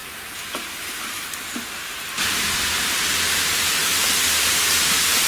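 A steel ladle taps twice against a steel cooking pot while stirring. About two seconds in, a steady hiss comes in abruptly and stays even.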